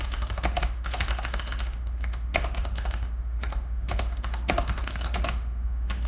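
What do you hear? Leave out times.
Typing on a computer keyboard: quick runs of keystrokes with short pauses between them. A low steady hum runs underneath.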